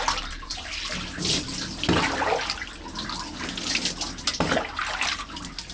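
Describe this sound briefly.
Water being poured and splashed in irregular spells.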